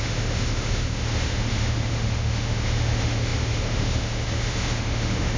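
Tour boat's engine running under way: a steady low drone with an even hiss over it.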